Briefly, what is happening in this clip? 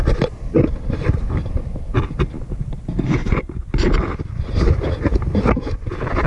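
Camera handling noise: irregular rubbing, scraping and knocking on the action camera's body and microphone as it is held and moved about, over a low rumble.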